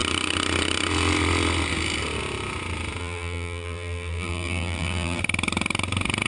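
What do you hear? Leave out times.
Vintage motocross motorcycle engine at race pace, heard from a camera mounted on the bike, with wind rushing over the microphone.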